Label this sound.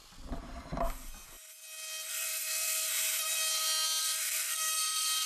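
router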